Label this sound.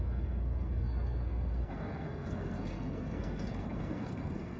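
car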